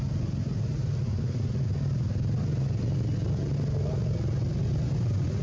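Loud, steady low rumble that keeps on without a break.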